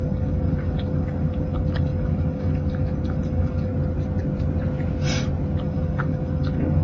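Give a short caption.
A domestic cat eating chopped carrot mixed with bonito flakes from a ceramic bowl: steady chewing and crunching with many small clicks, over a constant low hum.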